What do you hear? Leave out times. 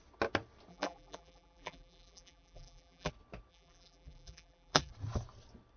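Irregular clicks and taps.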